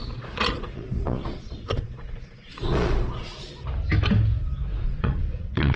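Steel C-clamp being handled on a wooden knife-handle block and set on a wooden workbench: scattered clicks and knocks of metal and wood, with a louder cluster of knocks near the end.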